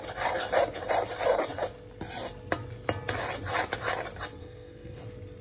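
Metal spatula scraping and stirring thick masala paste around a steel kadhai, in quick repeated strokes with sharp clinks of metal on metal. The stirring eases off near the end.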